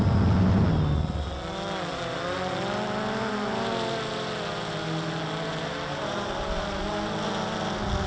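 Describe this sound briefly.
DJI Phantom 2 quadcopter's electric motors and propellers whirring in flight, recorded by the camera on board, with a steady drone whose pitch wavers up and down as the rotor speeds change.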